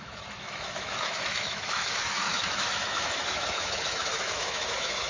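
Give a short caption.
Lego Power Functions motor driving a toy tram along plastic Lego track.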